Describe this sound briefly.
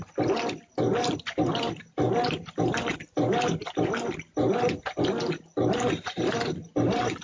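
Brastemp 15 kg top-load washing machine agitating.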